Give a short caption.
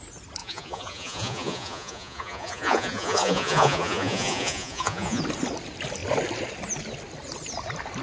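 Kayak paddle strokes: the blades dip into calm lake water with small splashes and drips, in an uneven rhythm.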